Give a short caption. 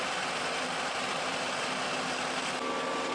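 Diesel engines of heavy road-building machinery, a single-drum road roller among them, running steadily.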